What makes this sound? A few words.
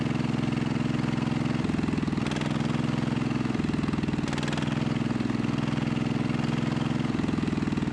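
engine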